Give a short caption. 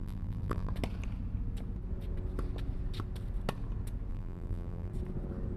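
Tennis rally on a hard court: sharp pops of the ball struck by rackets and bouncing, about a dozen spread unevenly through the stretch.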